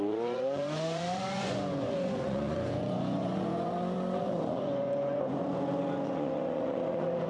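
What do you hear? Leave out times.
Lamborghini Aventador V12 engines accelerating hard past. The engine pitch climbs, drops at gear changes and holds.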